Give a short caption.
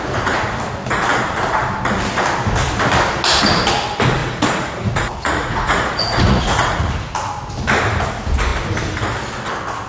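Table tennis ball clicking off the paddles and the table in back-and-forth rallies, many short sharp ticks in quick, irregular succession.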